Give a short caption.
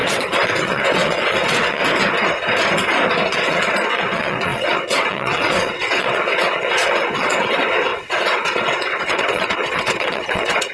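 Hot leaf-spring steel machete blade sizzling and crackling as its edge is held in the water of a quench tank. The hiss slowly dies away as the steel cools.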